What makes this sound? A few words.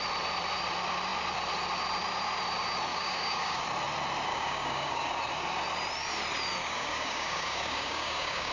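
chainsaw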